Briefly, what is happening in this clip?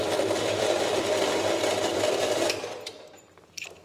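Metal-cutting bandsaw running and sawing through quarter-inch annealed bearing-steel bar, cut after cut, with a coarse blade that tends to catch on the last tooth as it breaks through.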